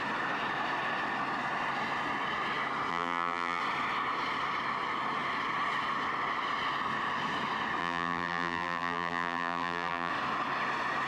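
Steady mechanical noise with a constant high whine from the steam ship Shieldhall's machinery while she lies alongside with steam up. It fades in at the start and holds unchanged.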